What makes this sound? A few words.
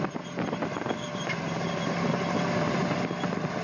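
crawler tractor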